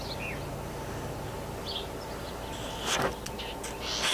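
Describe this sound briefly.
A green scrub pad rubbing butyl tape residue off the painted metal side of a school bus.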